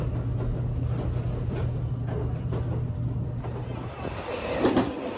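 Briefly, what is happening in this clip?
A train running on rails.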